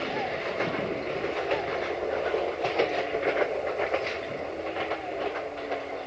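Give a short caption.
Passenger coaches rolling away over pointwork, with wheels clicking over rail joints and short squeals sliding in pitch.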